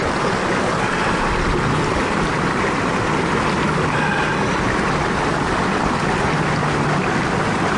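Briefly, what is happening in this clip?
Shallow stream running, a steady rush of water.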